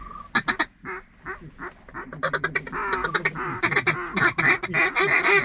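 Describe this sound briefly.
Mallard hen quacks blown loud and close on a hunter's duck call.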